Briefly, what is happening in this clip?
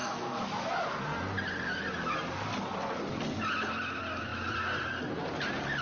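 A car engine running with its tyres squealing on a smooth floor.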